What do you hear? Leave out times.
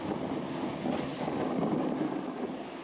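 Rumbling noise of a dog sled gliding over snow: the runners scraping along the trail, with wind buffeting the camcorder's microphone.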